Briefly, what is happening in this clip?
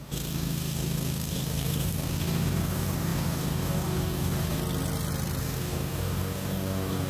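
Short clips of outdoor power equipment cut one after another, each starting and stopping abruptly, opening with the hiss of a pressure washer's spray.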